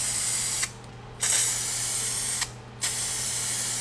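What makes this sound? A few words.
spray can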